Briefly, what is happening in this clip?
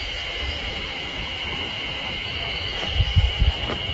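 A steady, high-pitched insect chorus in the summer greenery.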